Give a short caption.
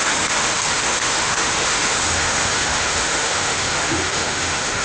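Curd-and-eggplant curry sizzling in an aluminium kadai, the sizzle slowly dying down as the gas is turned down to a simmer.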